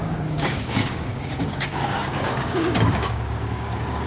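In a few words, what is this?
garbage truck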